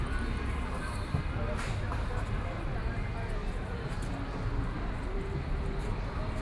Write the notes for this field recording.
Walking through the park, There are various types of activities in the square residents, Binaural recording, Zoom H6+ Soundman OKM II